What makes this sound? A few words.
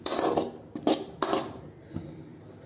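spoon and pan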